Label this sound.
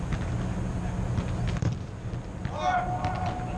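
soccer ball kick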